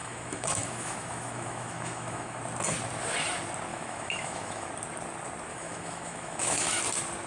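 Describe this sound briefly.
A metal spoon knocking against the side of a stainless steel pot of soup.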